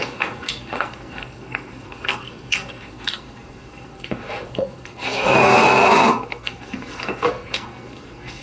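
Instant cup noodles slurped off chopsticks in one loud, hissing burst of about a second just past the middle, surrounded by close-miked wet chewing clicks and mouth smacks.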